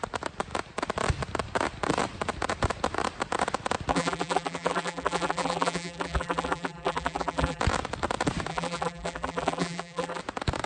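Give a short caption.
Aerial fireworks display.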